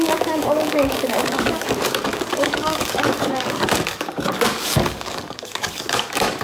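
Cardboard box and plastic packaging tray being handled and unpacked: crinkling and rustling, with many sharp clicks and taps of plastic against cardboard and the tabletop.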